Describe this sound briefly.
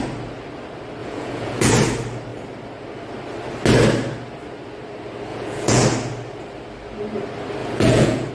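Kicks landing on a heavy hanging punching bag at a steady pace.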